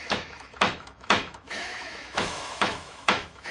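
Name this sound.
knocks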